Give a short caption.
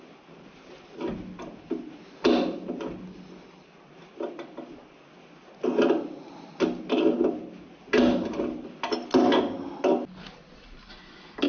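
Hand tools working a hydraulic fitting on an excavator: irregular metal clinks and knocks with bursts of scraping and rubbing, as the taped fitting is threaded back in and tightened.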